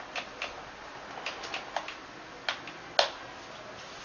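Short clicks and taps, about nine of them spread irregularly, the sharpest a little over three seconds in, as the telescopic metal antenna of a handheld RC helicopter transmitter is pulled out section by section.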